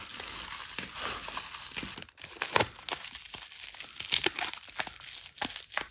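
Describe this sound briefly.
Plastic bubble wrap crinkling and rustling as it is rolled around small crystal towers, with scattered light clicks.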